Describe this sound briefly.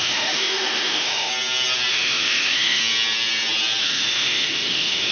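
Ryobi angle grinder with a cut-off disc cutting through sheet steel, a steady motor whine under a bright grinding hiss.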